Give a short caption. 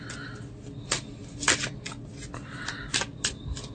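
A deck of oracle cards being shuffled by hand: the cards clack and flick against each other in quick, irregular clicks throughout.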